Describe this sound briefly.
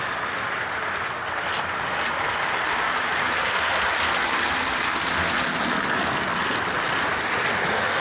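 Model railway trains running on the layout: a steady hum of locomotive motors and wheels on the rails, swelling several times as the trains come nearer the camera.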